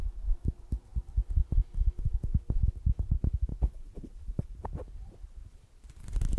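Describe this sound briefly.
Hand sounds held right up against a microphone. First come quick, irregular finger taps and flutters with low thumps.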